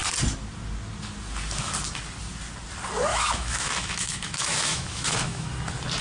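Plastic packaging and the fabric of a prayer mat rustling as the mat is handled and pulled out of its bag, in several short rustles, the loudest about two-thirds of the way through.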